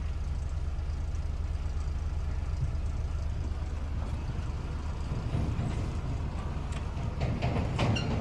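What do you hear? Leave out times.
Truck's diesel engine running at low speed while the truck manoeuvres, a steady low hum.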